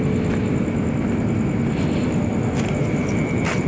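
Steady low outdoor background rumble of an open road, with a faint high whine and a couple of faint clicks near the end.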